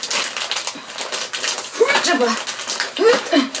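Plastic tortilla-chip bag crinkling and crackling as it is pulled at and resists opening, with a couple of short strained vocal sounds about two and three seconds in.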